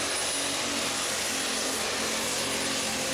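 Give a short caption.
Super stock pulling tractor's engine running at full power while hauling a weight-transfer sled.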